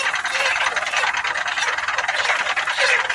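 Flock of broiler chickens in transport crates calling over one another: a dense, continuous chorus of many short overlapping calls.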